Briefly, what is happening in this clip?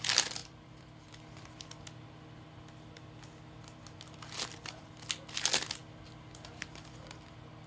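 Foil trading-card packs being torn open and crinkled by hand, one after another.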